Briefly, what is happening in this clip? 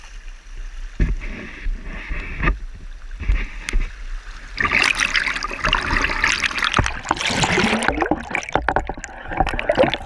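Creek water lapping and sloshing against a camera held at the surface.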